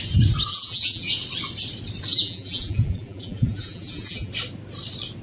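Birds chirping faintly in short, scattered high calls, with a few soft clicks and mouth smacks from eating.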